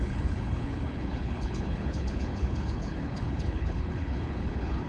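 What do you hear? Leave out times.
Norfolk Southern covered hopper cars of a freight train rolling past: a steady rumble of steel wheels on rail.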